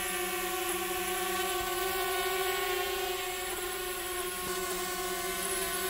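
DJI Spark quadcopter hovering and moving sideways under hand-gesture control, its propellers giving a steady buzzing whine.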